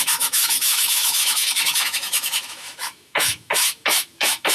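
A yellow pastel stick rubbed quickly back and forth on paper, shading in a yellow undertone. About three seconds in the rapid scribbling gives way to separate strokes, about three a second.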